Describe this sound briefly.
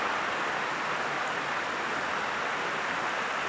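Creek water rushing steadily over a shallow ledge.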